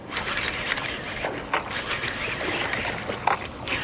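Fishing reels being cranked as two anglers fight fish at once: a steady run of fine clicking and whirring from the reels, over wind and water noise.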